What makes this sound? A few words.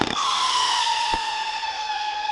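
fireworks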